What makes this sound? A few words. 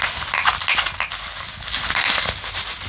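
bubble wrap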